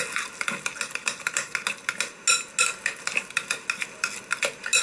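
A utensil stirring thick guacamole in a glass bowl, making quick, irregular clicks and scrapes against the bowl.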